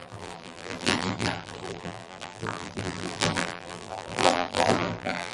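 A heavily taped cardboard box being torn open by hand: a series of ripping tears of cardboard and packing tape, about five separate rips over the few seconds.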